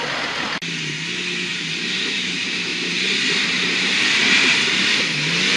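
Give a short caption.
Nissan Patrol off-road 4x4s revving hard under load as they claw up a slope of loose rock. The sound changes abruptly at edit cuts.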